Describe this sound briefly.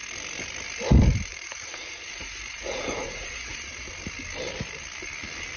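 Mountain bike rolling down a rocky dirt singletrack: a steady rushing noise of tyres and air, with the bike rattling and knocking over rocks and roots.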